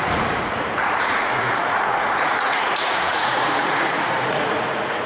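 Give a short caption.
Celluloid-type table tennis balls clicking off bats and the table.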